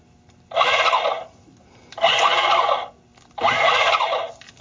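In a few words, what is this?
shift actuator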